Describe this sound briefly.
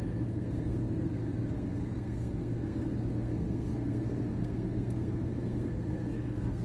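Airbus A320 cabin noise on landing.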